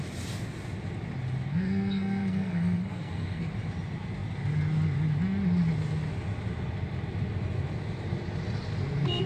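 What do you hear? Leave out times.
Car cabin noise while driving slowly through street traffic: a steady hum of engine and road.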